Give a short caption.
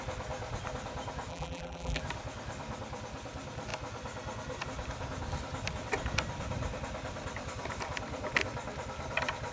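5/8-scale Wood Brothers steam traction engine running, its beat rapid and steady.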